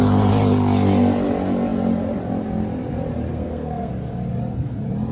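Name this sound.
vehicle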